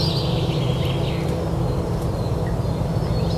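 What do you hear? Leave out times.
Small songbirds singing repeated trilling phrases.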